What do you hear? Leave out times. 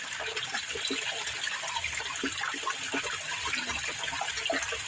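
Water of an irrigation channel flowing and trickling steadily.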